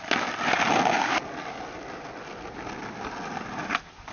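Skateboard on rough concrete: a sharp crack as a trick is popped, then a loud stretch of wheel and board noise, then steadier rolling. Near the end, after a sudden drop in the noise, another pop and a few sharp clacks of the board as it lands.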